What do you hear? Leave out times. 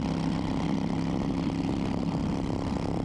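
Honda Fury's V-twin engine running steadily at cruising speed, with wind and road noise over it.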